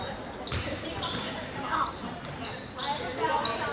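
Basketball game sounds on a hardwood gym floor: a ball bouncing, short high sneaker squeaks and the voices of players and spectators, all echoing in the large gym.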